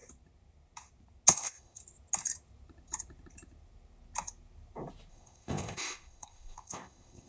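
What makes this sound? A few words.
computer mouse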